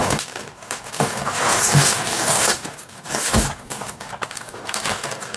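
Polystyrene foam packing and the panels it holds being lifted and handled in a cardboard box: rustling, scraping and a string of sharp clicks and knocks, with a knife working at the packing tape near the end.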